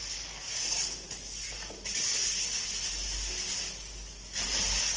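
Hands scrubbing and squeezing long wet, shampooed hair, a soft hiss that comes and goes, starting about two seconds in and again near the end.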